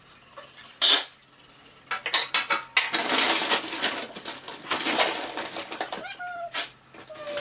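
Dry dog kibble being scooped and rattling in a metal dog-food bin, after a sharp clack about a second in. A golden retriever gives two short whines near the end.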